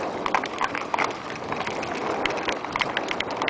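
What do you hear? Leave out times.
Mountain bike ridden fast down a dirt-and-stone singletrack, heard from the rider's own camera.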